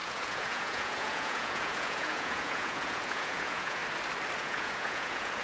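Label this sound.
audience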